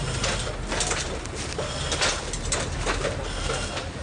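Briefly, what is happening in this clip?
House fire crackling and popping.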